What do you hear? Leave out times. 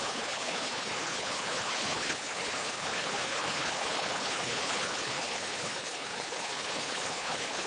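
Small waterfall cascading over rock ledges into a rocky brook: a steady rushing of falling water.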